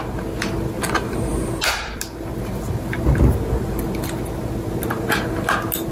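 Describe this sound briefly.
Irregular plastic clicks and small snaps as a third-generation iPod's case is pried apart with plastic opening tools.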